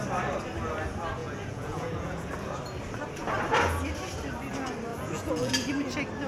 Karakolhane, Kadıköy, İstanbul, Turkey - 920b Walk on Kadıköy
Binaural recording of a walk on the "calm" part of Kadıköy.
Binaural recording made with DPA 4560 on a Tascam DR 100 MK III.
İstanbul, Marmara Bölgesi, Türkiye